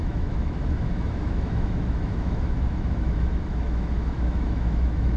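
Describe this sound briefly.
Car driving on a snowy road, heard from inside the cabin: a steady low rumble of tyres and engine.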